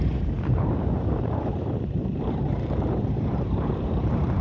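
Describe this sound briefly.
Small motorcycle engine running while riding, with wind rushing over the microphone.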